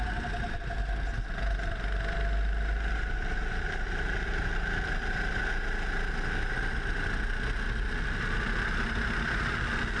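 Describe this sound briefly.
Go-kart engine running steadily at speed, heard from on board the kart, its note wavering slightly through the corners over a heavy low rumble.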